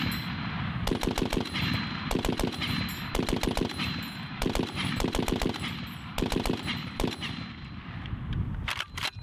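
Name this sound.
machine gun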